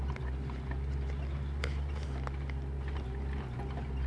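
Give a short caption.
A vehicle driving over rough off-road ground: a steady low engine drone with a faint held whine, and scattered knocks and rattles throughout.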